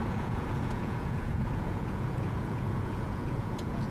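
Steady road and engine noise of a car driving, heard from inside the cabin: a low rumble with a lighter hiss above it.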